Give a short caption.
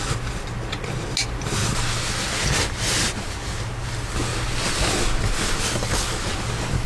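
Bedding and gear handled in a small camper cabin: fabric rustling and rubbing, with scrapes and a few sharp knocks, over a steady low hum.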